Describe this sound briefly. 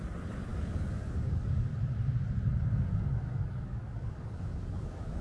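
A jet airliner passing overhead.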